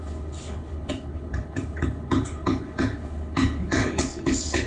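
A quick run of sharp clicks or snaps, about three or four a second, starting about a second in and loudest near the end.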